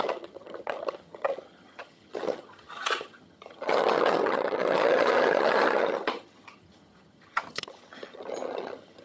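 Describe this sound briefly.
Small toy cars clicking and clattering against each other and against a plastic play track as they are pushed along it.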